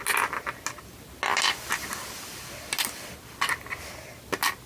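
Glass gemstones dropped one at a time into the wooden pits of a Mancala board, each landing with a sharp click; about half a dozen clicks at uneven intervals.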